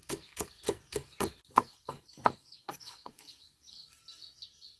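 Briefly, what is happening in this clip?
A cleaver chopping lemongrass on a thick round wooden chopping block.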